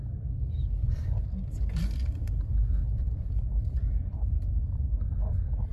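Car engine running at low speed, a steady low rumble heard from inside the cabin as the car creeps forward.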